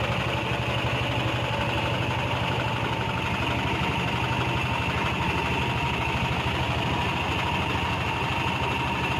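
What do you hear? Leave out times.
Boat engine running steadily with an even chugging pulse, loud and close.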